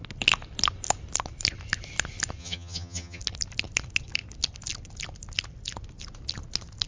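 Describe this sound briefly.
Wet mouth sounds right at the silicone ear of a 3Dio binaural microphone.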